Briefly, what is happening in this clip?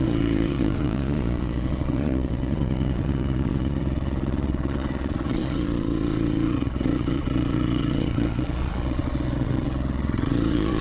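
Single-cylinder 450cc four-stroke dirt bike engine under riding load, its revs rising and falling over and over as the throttle is worked.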